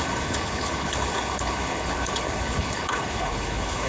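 Metal clicks and knocks from a roof-rack mount as a folding hammock stand's fitting is worked loose by hand, with one loud, sharp clack about three seconds in, over a steady low rumble.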